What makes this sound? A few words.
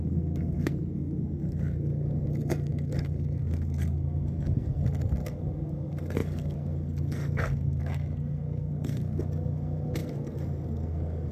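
footsteps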